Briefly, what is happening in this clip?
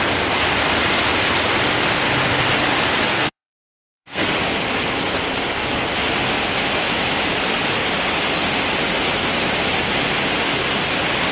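Steady rain falling, an even hiss.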